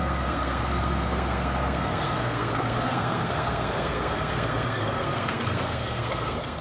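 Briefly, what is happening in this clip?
Heavy diesel truck engines running close by as the trucks crawl past, the engine note rising and falling, with a faint steady whine above it.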